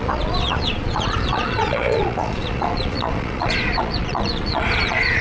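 A mother hen clucks in short calls, about two a second, while her three-week-old Aseel cross chicks peep in quick, high, falling chirps around her.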